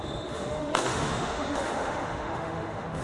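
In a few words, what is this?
badminton racket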